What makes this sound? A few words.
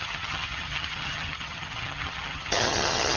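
rain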